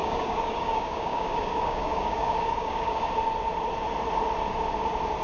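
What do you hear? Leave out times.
Eight-car Washington Metro train of Alstom and Rohr cars running through an underground station without stopping: a steady rumble and drone from the wheels and motors.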